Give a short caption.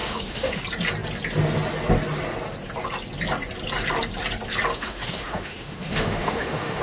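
Tap water running into a sink, with intermittent knocks and clatter of things being handled in it.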